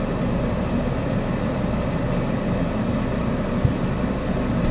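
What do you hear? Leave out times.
Steady low hum of a car idling.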